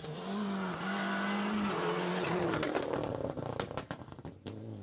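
Rally car engine running hard at high revs, the sound swelling in the first second and staying loud for about two seconds, then several sharp cracks between about three and five seconds in.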